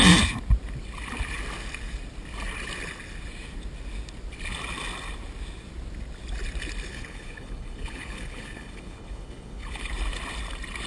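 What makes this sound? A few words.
kayak paddle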